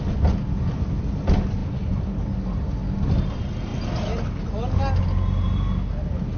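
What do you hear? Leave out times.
Auto-rickshaw's small engine running steadily with road noise, heard from inside the open-sided cab.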